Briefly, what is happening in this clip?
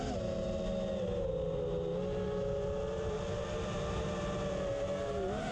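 5-inch FPV quad's EMAX 2306 brushless motors and three-blade props whining over rushing wind noise. The pitch holds fairly steady.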